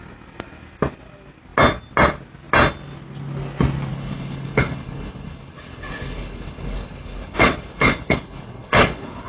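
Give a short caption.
Meat cleaver chopping chicken on a wooden chopping block.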